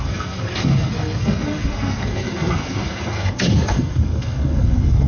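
Water running and splashing, with a sharp knock about three and a half seconds in.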